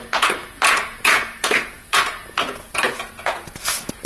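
A small plastic toy drum beaten with a single stick in an uneven beat, about three hits a second, some of them quick double strokes.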